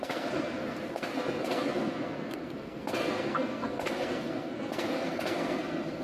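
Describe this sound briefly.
A school marching band's drumline and cymbals playing in a large echoing sports hall.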